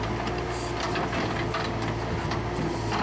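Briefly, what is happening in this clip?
Bobcat 863 skid steer's diesel engine running steadily under load, powering the hydraulics of a Bobcat 709 backhoe attachment as it digs, with irregular clanks and knocks from the boom and bucket working in the dirt.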